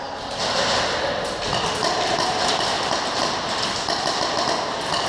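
Airsoft gunfire and BB impacts from elsewhere in a large indoor arena, heard as a steady hiss threaded with many faint ticks and taps, echoing in the hall.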